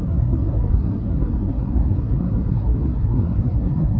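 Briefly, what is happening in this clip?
Car driving at a steady speed: a continuous low rumble of road and engine noise that stays even throughout.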